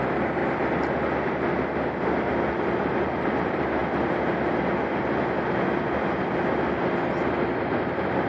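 Semi truck's diesel engine idling: a steady, unbroken running noise with a constant hum.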